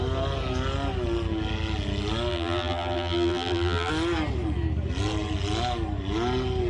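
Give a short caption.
Side-by-side UTV engine running under constantly changing throttle, its pitch rising and falling continuously over a low rumble.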